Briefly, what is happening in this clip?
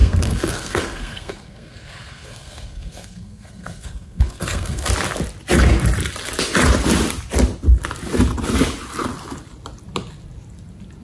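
Hands squeezing and stretching a large lump of glossy slime mixed with clay and glitter: irregular sticky crackles, pops and squelches.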